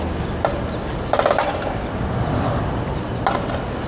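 Drumsticks clicking: a single sharp click, then a quick run of four or five clicks, then another single click, over steady outdoor background noise.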